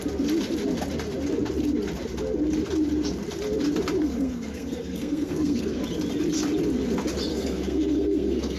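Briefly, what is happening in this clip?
Many domestic pigeons cooing at once, their low calls overlapping into a steady, unbroken chorus.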